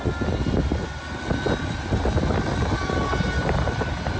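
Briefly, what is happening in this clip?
A 1964 International 706 tractor's six-cylinder gasoline engine running steadily as the tractor is driven slowly.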